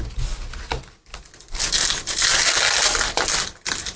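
A foil trading-card pack (2022 Topps Chrome Sapphire) being torn open and crinkled by hand, with a crackly tearing sound that builds a little under two seconds in and lasts about two seconds.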